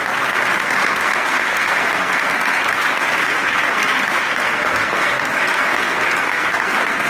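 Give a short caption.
Audience applauding.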